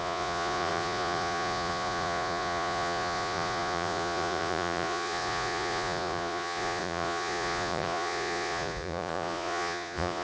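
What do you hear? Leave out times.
Motorcycle engine revved hard for a burnout, spinning the rear tyre.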